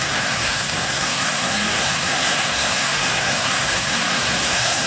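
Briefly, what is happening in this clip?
John Deere 2120 diesel tractor running steadily under load while driving a Massey Ferguson Sunshine 585 trailing combine harvester through its PTO. The tractor's engine drone is mixed with the constant whir of the combine's threshing machinery as it harvests wheat.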